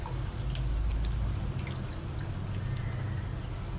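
A spoon stirring a milk-and-flour white sauce in a nonstick pan, with faint liquid sounds and a few light clicks over a low steady hum.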